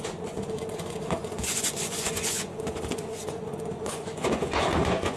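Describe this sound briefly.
MIG welder laying short welds on steel box-section tube: bursts of steady arc crackle and hiss.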